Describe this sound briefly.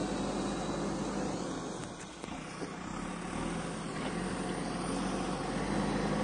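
JCB 3DX backhoe loader's diesel engine running steadily, its note shifting in pitch a few times.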